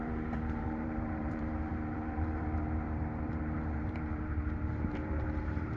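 Steady machine hum: something running evenly, with a low drone and several steady tones above it.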